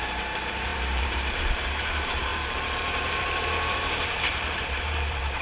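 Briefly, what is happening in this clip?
Go-kart engine running under the driver.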